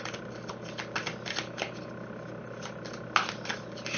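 Deck of tarot cards being shuffled by hand: a run of irregular soft card flicks and riffles, the sharpest about three and a half seconds in.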